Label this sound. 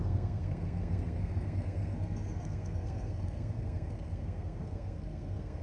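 traffic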